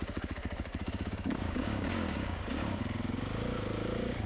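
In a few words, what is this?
dirt bike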